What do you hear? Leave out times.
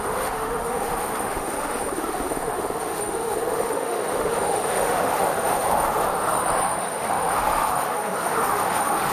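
Alouette II helicopter's turbine engine and rotor running as it hovers and sets down, with a steady high turbine whine.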